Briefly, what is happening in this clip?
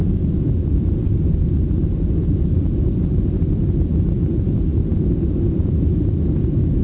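Steady low rumble of a Boeing 737-800's CFM56 engines and airflow, heard inside the passenger cabin in flight.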